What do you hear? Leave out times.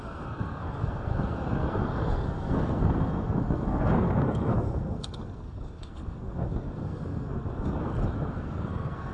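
Skateboard wheels rolling over a concrete sidewalk: a steady rumble that swells and eases, with a few sharp clicks scattered through it.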